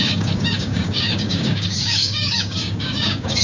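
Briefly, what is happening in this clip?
Caged finches and lovebirds calling in many short, sharp chirps and squawks, with wing fluttering.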